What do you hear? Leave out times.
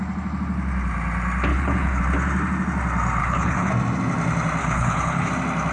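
Liebherr 912 crawler excavator's diesel engine running steadily while the machine works its hydraulics, swinging the upper structure and moving the boom and bucket. Its note rises under load at times, with a few metallic clanks.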